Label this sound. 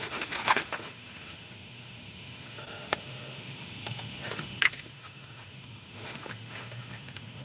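knife carving wood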